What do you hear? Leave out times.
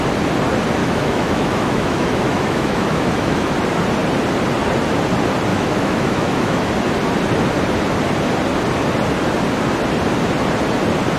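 Steady, unchanging pink-noise hiss, even and rushing with most of its weight in the low-middle range: the masking layer of a subliminal audio track.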